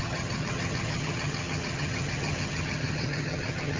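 Large vehicle engine idling steadily, a low even hum with no change in pitch.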